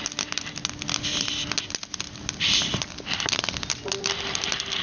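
Wood fire in a metal fire pit crackling and popping with sharp, irregular snaps. The last banjo note fades out in the first second or two.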